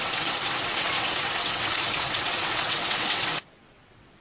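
Boiled chicken pieces frying in hot oil in a nonstick pan: a steady sizzle with scattered crackles and pops. It cuts off suddenly about three and a half seconds in.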